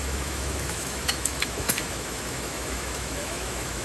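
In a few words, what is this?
clicks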